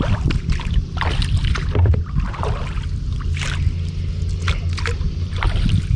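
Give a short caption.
Kayak paddling on calm water: paddle blades dipping, dripping and splashing, with water lapping along the hull of a Wilderness Systems Tsunami 120 sea kayak.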